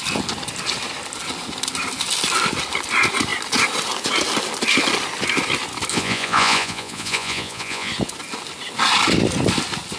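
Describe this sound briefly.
Hoofbeats of an American Quarter Horse gelding ridden across arena sand, a steady rhythm of footfalls.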